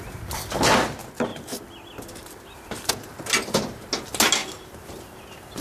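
Irregular knocks and scuffs, about half a dozen over a few seconds, from someone moving low across concrete stadium steps littered with broken plastic seats.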